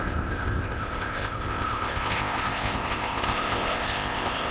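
A motor running steadily, a hum with a whine over it.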